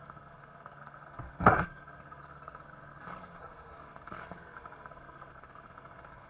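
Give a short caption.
Tuned two-stroke scooter engine (Stage6 Racing 23 hp High End kit on a Baotian Falcon 50R) heard on board: its pitch falls as the scooter slows and it runs low and quiet.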